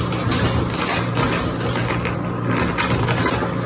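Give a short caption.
Fingers scratching and picking at packing tape on a cardboard box, with light scattered taps and a couple of sharper knocks on the cardboard.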